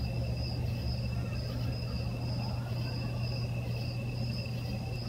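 Outdoor insect chorus: steady, continuous high-pitched trilling in two pitches, over a steady low hum.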